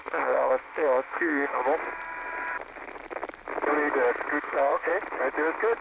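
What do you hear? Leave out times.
Voices talking over a narrow-band space-to-ground radio link, with hiss: spacewalk radio chatter from the astronauts.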